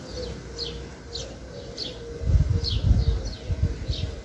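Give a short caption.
Sparrows chirping at a feeder.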